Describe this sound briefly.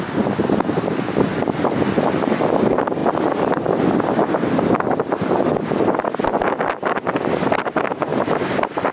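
Wind blowing across the camera's built-in microphone: a steady, rough, crackling noise that covers everything else.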